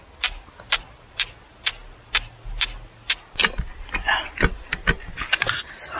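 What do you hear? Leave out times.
Steel fire striker scraped down against a hand-held flint.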